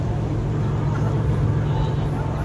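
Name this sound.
voices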